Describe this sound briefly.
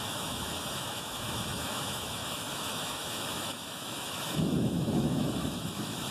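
Heavy rain pouring steadily in a thunderstorm.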